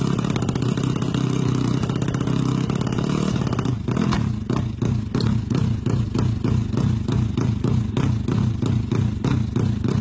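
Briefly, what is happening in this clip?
Drag-race motorcycle engine with a deep note likened to a Fuso truck.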